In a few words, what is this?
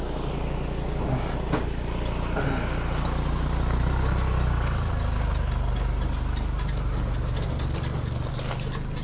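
truck engine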